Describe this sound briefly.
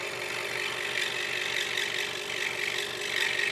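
Hegner Multicut 2S scroll saw running steadily, its blade stroking rapidly up and down as it cuts a small piece of wood.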